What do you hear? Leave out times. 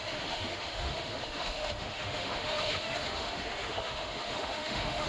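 Diesel-hauled express passenger train running along the track, heard from on board: a steady rumble of the coaches with a constant hum beneath it.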